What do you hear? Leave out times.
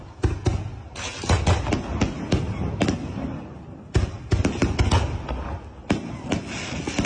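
Aerial firework shells launching and bursting overhead: dozens of sharp bangs in quick, irregular volleys, with a few short lulls, over a crackling hiss.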